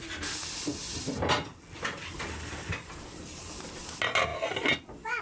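Dried apricot pieces sizzling in a frying pan on a stove top. About four and a half seconds in comes a loud clatter of metal on metal as an aluminium lid is set on the pan.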